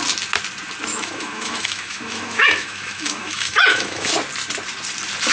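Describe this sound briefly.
Three-week-old poodle puppies playing: short, sharp yips.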